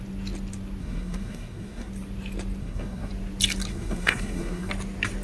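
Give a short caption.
Close-up chewing and biting of a meal of rice, bacon, scrambled egg and garlic, with scattered crunchy clicks and mouth sounds.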